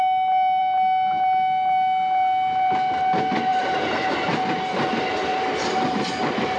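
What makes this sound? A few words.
crossing alarm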